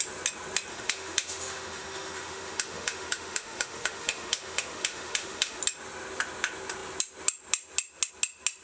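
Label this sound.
hammer tapping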